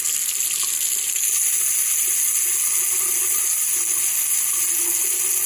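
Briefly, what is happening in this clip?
Tap water running in a steady thin stream into a sink basin beside the drain, a continuous splashing hiss.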